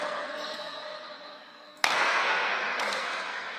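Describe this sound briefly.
Paleta cuir rally.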